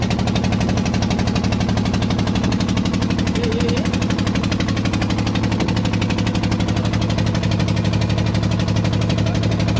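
A fishing boat's diesel engine running steadily with a fast, even chugging beat.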